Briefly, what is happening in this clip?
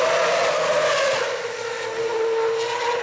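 2010 Formula One car engines, 2.4-litre naturally aspirated V8s, running at very high revs on the circuit, their high-pitched note rising and falling repeatedly through acceleration and gear changes.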